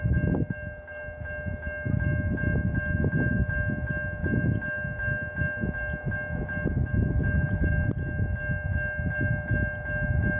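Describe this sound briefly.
Railway grade-crossing bell ringing steadily, a constant chiming tone held throughout. Irregular gusts of low wind noise buffet the microphone underneath it.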